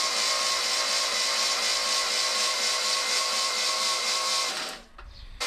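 Fiat 500 F's 499cc air-cooled two-cylinder engine being turned over on the starter with its spark plugs removed: a steady whirring with an even pulsing. It stops about four seconds in and starts again under a second later. It is being cranked to build oil pressure before a first proper start.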